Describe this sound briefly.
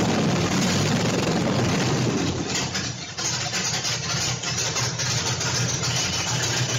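Rebuilt Ford 5.0-litre 302 V8 running steadily on its first start after a rebuild.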